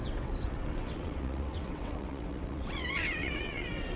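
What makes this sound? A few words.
animal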